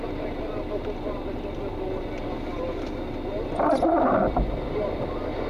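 Steady hum of a car idling while stopped, heard inside the cabin, with a short burst of a voice about three and a half seconds in.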